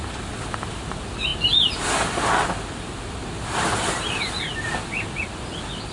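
Songbird chirping in short, quick high phrases, once about one and a half seconds in and again in a longer run in the second half, over a steady background hiss. Two brief rushes of soft noise come between the phrases.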